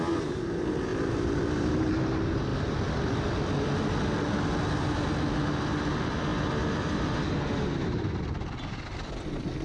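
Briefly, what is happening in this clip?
A 125 cc ATV's single-cylinder engine heard from the machine itself at close range.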